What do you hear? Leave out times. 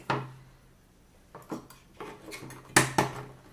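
Batteries being pressed into the battery compartment of a smart lock's plastic interior unit: clicks and small plastic and metal rattles in about four short bursts.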